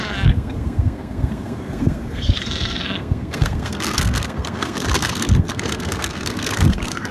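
Gulls calling: a call of about a second at the start and a shorter one about two and a half seconds in, over wind thumping on the microphone. From about three and a half seconds in, a dense run of crackling, rustling clicks.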